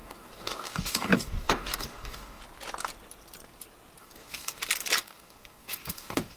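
Keys jangling amid scattered clicks, knocks and rustling as someone handles things at a car's open door.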